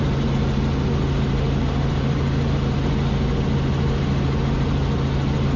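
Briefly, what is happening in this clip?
Helicopter in flight heard from inside the cabin: a loud, steady engine and rotor drone with a strong low hum that does not change.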